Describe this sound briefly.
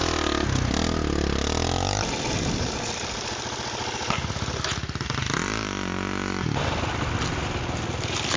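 Enduro motorcycle engine running as the bike is ridden along a rough forest track, revving up and down.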